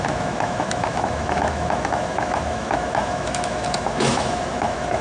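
Small clicks and light taps of a screwdriver and flex cable being handled inside an open laptop chassis, with a brief scraping rustle about four seconds in, over a faint steady hum.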